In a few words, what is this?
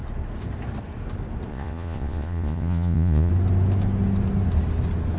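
engine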